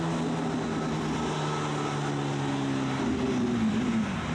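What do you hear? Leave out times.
A Boeing 737-900ER's CFM56-7B turbofans on final approach: a loud, steady jet rumble. Whining tones in it glide down.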